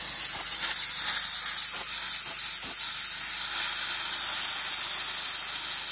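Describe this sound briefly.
Pressure-washer jet spraying onto brick steps.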